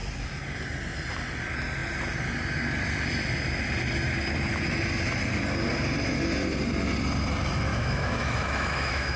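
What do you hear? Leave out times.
A tractor passing by on the road.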